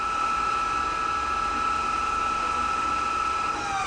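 Daewoo Pro-Turn 60/2500 CNC lathe spindle and its AC Fanuc spindle drive running in high gear at 1100 RPM, a steady, quiet whine. Near the end the whine starts falling in pitch as the spindle slows down.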